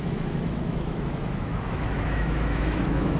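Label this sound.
road traffic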